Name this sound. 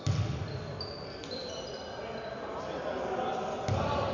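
basketball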